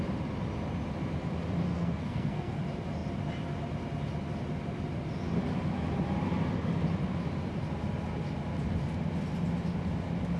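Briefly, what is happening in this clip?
Cabin sound of a 2012 NABI 416.15 transit bus under way, its Cummins ISL9 diesel running with a whine that rises and falls in pitch as the bus gathers and sheds speed.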